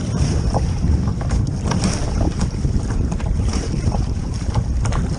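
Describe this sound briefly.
Wind buffeting the microphone in a steady low rumble, with water splashing as a plastic sit-on-top kayak is paddled through choppy sea.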